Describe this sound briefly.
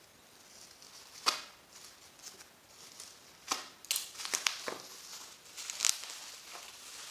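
A knife slitting packing tape and plastic wrap on a parcel, with plastic crinkling and tearing and several sharp snaps.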